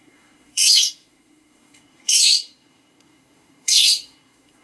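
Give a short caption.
Fischer's lovebird calling.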